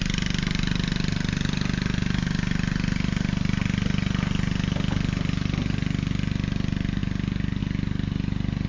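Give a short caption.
A motor vehicle engine running steadily at a constant pace, with a fast, even pulse, heard while riding along a dirt track.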